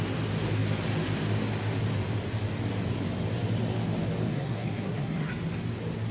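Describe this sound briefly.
Steady low rumbling background noise.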